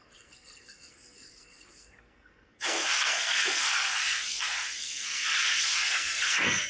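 A loud hissing rush of air that starts suddenly about two and a half seconds in and swells and dips for several seconds. Near the end it breaks off, and a tone glides up and settles into a steady held note.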